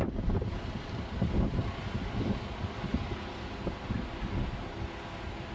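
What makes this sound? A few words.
lorry engine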